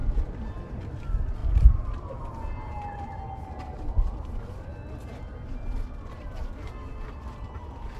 The carillion of the Saint Peter and Pavel Catedral at Vysehrad.
12 March 2011